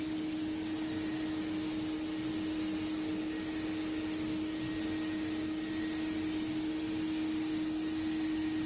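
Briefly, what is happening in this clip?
HVLP spray gun spraying paint: a steady hiss of air and atomised paint over a steady low hum.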